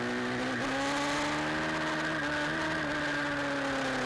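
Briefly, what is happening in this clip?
Single-cylinder pit bike engine heard from on board, its revs climbing and falling again and again as it is ridden through corners and straights, with several short, sharp dips in pitch.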